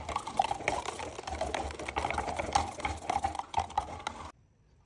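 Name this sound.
stirring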